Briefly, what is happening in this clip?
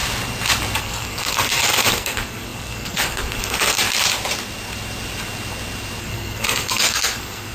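Glossy magazine pages rustling and crinkling in irregular bursts as a toddler's hands turn and crumple them.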